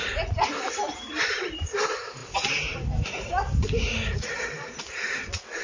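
A person breathing hard in airy puffs about once a second while walking on a stone path, with low thuds of footsteps and handling.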